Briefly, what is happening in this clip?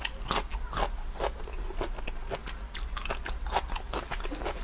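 Close-miked chewing with the mouth closed, a dense run of irregular small clicks as a mouthful of shrimp is chewed.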